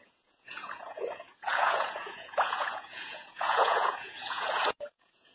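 Muddy floodwater splashing and sloshing in a few bursts roughly a second apart, stopping suddenly near the end.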